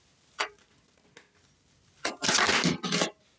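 Tarot cards being shuffled by hand: a faint tap about half a second in, then a short burst of card noise a little past halfway.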